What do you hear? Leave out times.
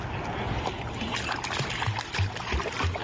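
Beagle puppy paddling and splashing in shallow sea water, over a steady wash of water and wind noise.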